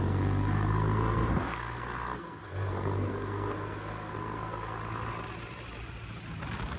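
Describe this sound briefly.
Motorcycle engine running steadily while riding at road speed.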